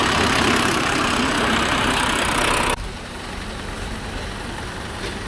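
Mahindra tractor's diesel engine running. The sound drops abruptly about two and a half seconds in to a quieter, steady engine rumble.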